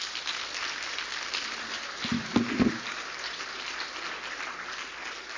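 Audience clapping, a dense patter of many hands that dies away near the end.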